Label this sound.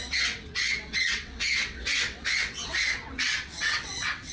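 parrot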